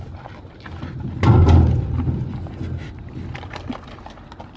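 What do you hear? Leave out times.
Wild boar chewing bread at a wire fence.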